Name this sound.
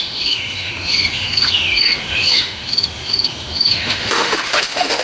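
knife cutting bottles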